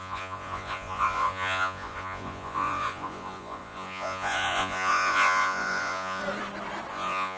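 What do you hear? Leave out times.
A flock of broiler parent-stock chickens: roosters crow repeatedly over hens clucking, with calls that bend and fall in pitch. A few sharp knocks sound in between.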